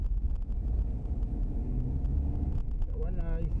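Steady low rumble of a car's engine and tyres on the road, heard inside the cabin while driving. A voice starts speaking near the end.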